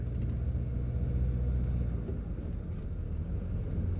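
Heavy truck's diesel engine droning low inside the cab while the truck drives along. The deepest part of the drone eases off about two seconds in.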